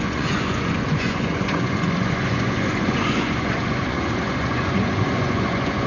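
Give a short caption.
Steady wind-and-water noise aboard a small fishing boat on open water.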